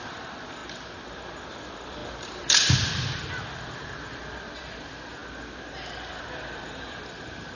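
Steady murmur of a large sports hall, broken about two and a half seconds in by one sharp crack with a thud that rings briefly in the hall: a kendo strike, bamboo shinai on armour with a stamping foot on the wooden floor.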